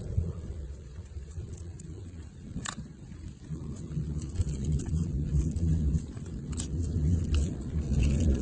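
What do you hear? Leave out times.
A knife blade cutting notches into a paper hunting tag held against tree bark: faint scraping with a few sharp clicks, over a steady low rumble.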